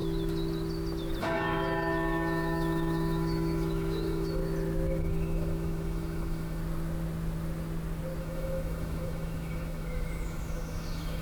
lingering on the old brig walls in the sun for a while, amazed of the quiet street and the sounds of flies gathering here in the warmth… the church is closed, no Easter gatherings here...